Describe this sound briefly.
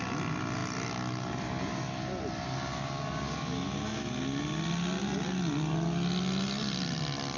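Several motorcycle engines running at once over a steady drone. One or more of them revs repeatedly, the pitch rising and falling in long sweeps.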